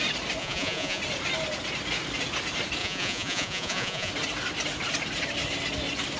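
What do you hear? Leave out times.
Outdoor ambience: a steady high hiss with many faint ticks and small animal calls.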